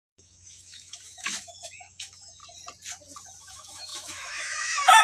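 Gamecock roosters clucking in short scattered calls, then one crows loudly, starting about four and a half seconds in.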